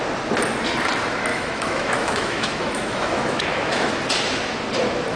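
Table tennis ball clicks: the celluloid ball struck by rubber-faced paddles and bouncing on the table during a rally. Sharp single clicks come at uneven intervals, over a steady hall noise.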